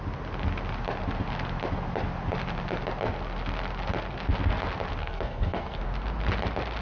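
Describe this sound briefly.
Aerial fireworks display heard from a distance: a rapid, irregular string of sharp pops from bursting shells.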